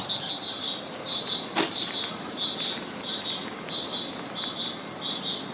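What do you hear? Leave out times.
Nature-sounds soundtrack.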